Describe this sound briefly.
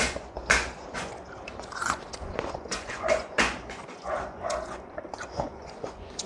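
Close-up eating sounds.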